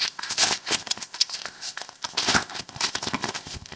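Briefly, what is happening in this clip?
Foil wrapper of a trading card pack crinkling and tearing as it is opened by hand, in two spells.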